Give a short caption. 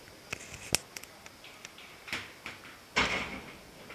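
Ice hockey sounds on the rink: three sharp clacks of sticks on ice and pucks.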